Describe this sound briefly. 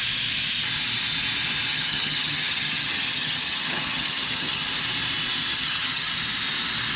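CNC plasma cutter cutting aluminium plate: a steady, loud hiss of the torch's air and arc.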